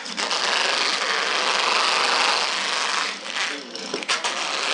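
Cylindrical stainless-steel fish scaler rasping scales off a large fish on a wooden board: a fast continuous scraping for about three seconds, then separate scraping strokes.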